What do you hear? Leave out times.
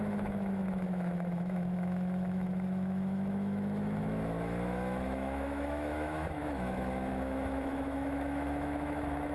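Kawasaki Ninja 650 parallel-twin engine at speed on a track lap, with steady wind rush.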